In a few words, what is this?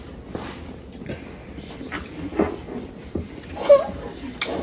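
laughter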